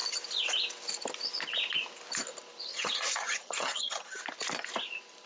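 Handling noise of a multi-tool being pulled out of its nylon belt pouch: a run of short rustles, scrapes and clicks, busiest in the second half.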